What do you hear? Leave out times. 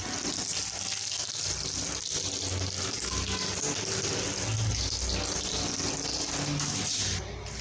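Handheld shower head spraying water onto a long-haired cat's wet fur.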